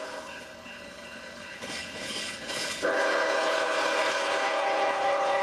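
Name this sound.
train horn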